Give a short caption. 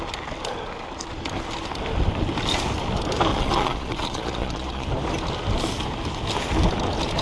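Mountain bike descending a dry dirt singletrack: tyres crunching over dirt and stones and the bike rattling over bumps, with wind buffeting the action-camera microphone.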